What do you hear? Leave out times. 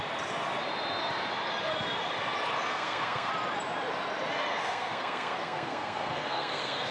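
Steady din of a large exhibition hall full of volleyball courts in play: volleyballs being hit and bouncing on the hard floor on many courts, under a constant babble of players' and spectators' voices.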